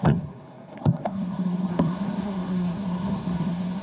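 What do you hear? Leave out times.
Clunks, knocks and latch clicks of a car's rear seats being folded and set back in place inside the cabin.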